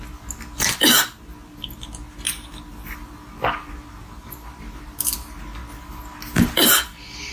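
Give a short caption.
Close-miked mouth sounds of eating jelly from a glass and from plastic syringes: wet sucking and chewing with sharp crackly bites at irregular intervals, over a faint steady hum.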